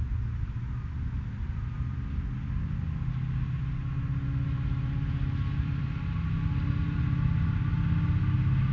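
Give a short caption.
Low steady rumble.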